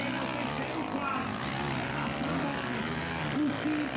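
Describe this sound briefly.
Several motocross bikes' engines running together at race pace, revving up and down as a pack of dirt bikes rides through the track's turns.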